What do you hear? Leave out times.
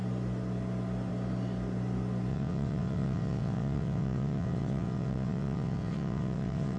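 Steady hum of an industrial sewing machine's motor running idle, with no stitching. A few soft rustles and light clicks come from fabric and pins being handled.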